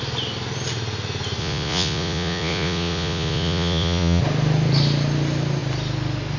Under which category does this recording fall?
Soundscapes > Urban